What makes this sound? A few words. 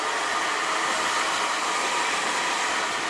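hair dryer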